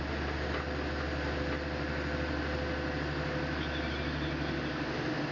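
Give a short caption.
Diesel power pack of a self-propelled modular transporter running steadily under load, a continuous low drone with a constant hum, as the transporter creeps along.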